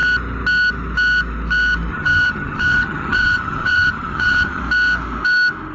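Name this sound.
backup alarm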